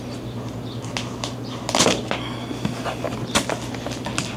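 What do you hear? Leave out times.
Packaging being handled during an unboxing: plastic crinkling and rustling, with scattered sharp clicks and taps.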